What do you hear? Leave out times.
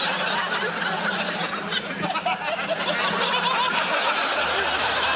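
Studio audience laughing throughout.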